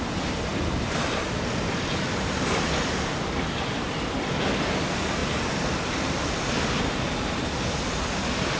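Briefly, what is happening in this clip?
EF65 electric locomotive moving at a crawl, a steady rumble with a few faint clicks, over a hum of road traffic.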